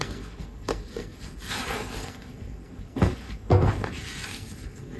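Silk fabric pieces rustling and sliding as they are laid out and smoothed by hand on a cutting mat, with two soft thumps on the table a little after three seconds in, the loudest sounds.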